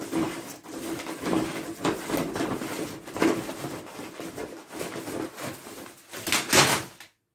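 Loose papers and receipts rustling and crinkling as a cat pushes into a pile of them, in irregular crackling bursts. The loudest burst comes near the end, and then the sound cuts off suddenly.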